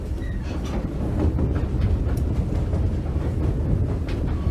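Railroad train rolling on the track: a steady low rumble of wheels on rail with irregular metallic clacks and knocks.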